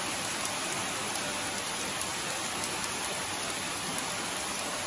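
Steady rush of a shallow rocky stream flowing over stones.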